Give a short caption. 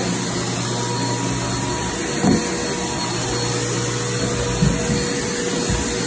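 Eureka Maxima vacuum cleaner running steadily, its floor tool on the wand being pushed and pulled over carpet.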